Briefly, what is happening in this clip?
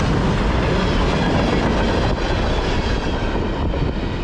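Freight cars of a CPKC train (tank cars, boxcars and a flatcar) rolling past on steel rails, wheels running over the track.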